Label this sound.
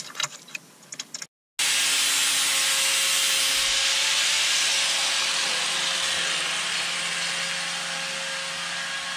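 hiss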